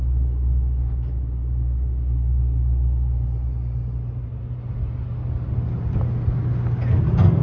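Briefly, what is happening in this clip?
A Ford F-550's gasoline V10 engine idling steadily, heard from inside the cab.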